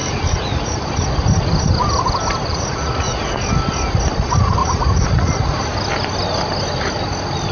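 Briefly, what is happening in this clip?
Field insects trilling steadily.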